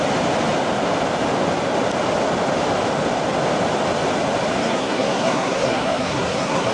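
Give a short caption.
Large waterfall close by: a loud, steady roar of falling water.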